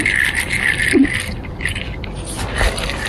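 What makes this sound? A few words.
fishing reel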